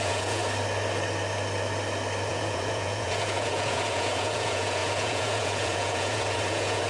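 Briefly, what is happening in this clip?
Metal lathe running, turning down the shoulder of a steel lawn mower spindle.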